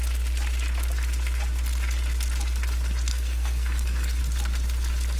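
Bacon sizzling in a pan on a stovetop, with a steady crackle of small pops over a constant low hum. Near the end a louder rush of noise cuts in.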